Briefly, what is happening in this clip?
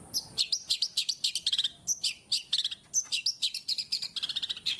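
Caged long-tailed shrike (cendet) singing without a break in a fast, rapid-fire stream of chattering notes.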